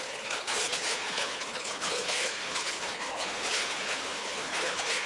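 Multihead weigher running with pieces of fried bean curd clattering across its vibrating feed pans and dropping through the hoppers: a steady, dense rattle of many small clicks.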